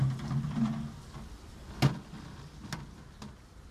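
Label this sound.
plastic container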